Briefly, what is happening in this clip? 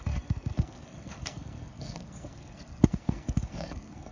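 Handling noise from a phone camera being moved and turned: scattered knocks and bumps, a few in quick clusters, over a faint steady outdoor background.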